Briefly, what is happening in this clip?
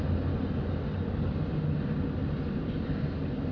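Double-stack intermodal freight train rolling past: a steady low rumble of wagons and wheels on the rails.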